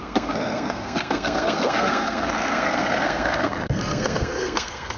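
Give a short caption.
Skateboard wheels rolling on concrete, with the board clacking against the ground several times.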